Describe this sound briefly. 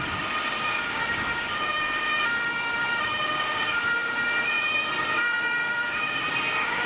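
German two-tone emergency sirens (Martinshorn) on fire department vehicles. Several sound at once and out of step with one another as the apparatus respond.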